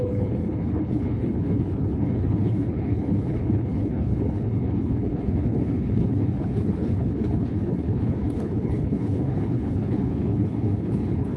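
Steady cabin noise of a jet airliner descending, heard from a window seat beside the wing: the engine and the rushing air make a deep, even rumble that does not change.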